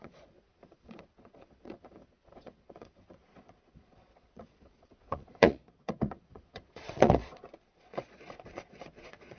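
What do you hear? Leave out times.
Irregular small metallic clicks and clinks of a Torx socket being worked on the subwoofer's retaining bolts in the rear parcel shelf as they are loosened by hand.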